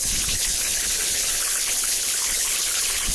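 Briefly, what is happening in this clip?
Steady water-like hiss, strongest in the treble.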